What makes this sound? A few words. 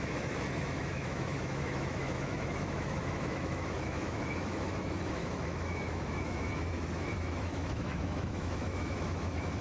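excavator engine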